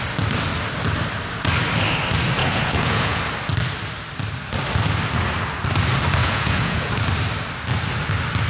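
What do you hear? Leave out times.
Basketballs bouncing on a hardwood gym floor: several players' dribbles and rebounds overlapping as a steady run of low thuds, echoing around a large gymnasium.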